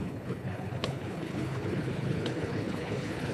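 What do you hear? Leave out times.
A motor vehicle engine running with a steady low rumble, with a few faint clicks spread through it.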